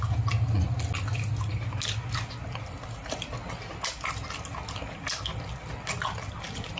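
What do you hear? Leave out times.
Wet eating sounds of someone chewing and sucking cooked goat head skin held to the mouth: irregular sharp smacks and clicks.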